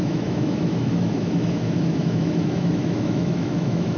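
A steady, loud, low machine drone with a constant hum running through it, like an engine or motor running nearby.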